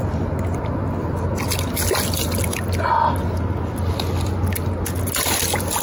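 Small clicks and handling noises as a rainbow trout is unhooked by hand at the water's edge, then a splash near the end as the trout is released into shallow water.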